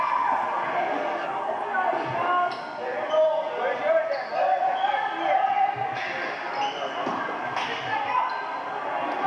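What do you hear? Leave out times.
Live sound of a basketball game in an echoing gym: spectators' voices calling and talking throughout, with the thuds of a basketball bouncing on the floor.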